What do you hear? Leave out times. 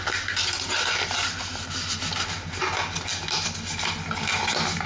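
Thin cardboard card box being folded and handled: scattered light clicks, taps and rubbing of card stock.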